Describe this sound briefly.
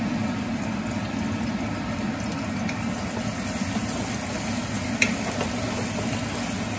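Chopped red onion and garlic sizzling in hot oil in a non-stick frying pan while being stirred with a wooden spatula.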